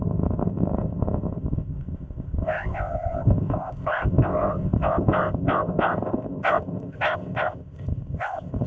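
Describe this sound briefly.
Beagles barking and baying while trailing a rabbit's scent.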